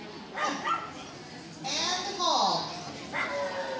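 A dog giving a few yelping barks, the longest one about two seconds in, rising and then falling in pitch, over a murmur of voices.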